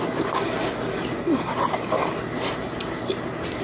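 Metal spoon digging into a bag of cornstarch and scooping out a heap of the packed powder: soft crunching of the starch and crinkling of the bag, with scattered sharp clicks.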